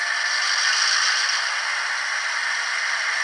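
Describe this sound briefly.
LokSound sound decoder playing its EMD 567 diesel prime mover sound through a small 8-ohm speaker in an HO scale GP9 model, a steady engine sound with no deep bass.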